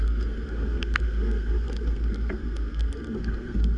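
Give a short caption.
Strong wind buffeting the microphone in a constant low rumble, with water rushing and breaking along the hull of a Melges 24 sailboat sailing hard in 30-knot-plus winds.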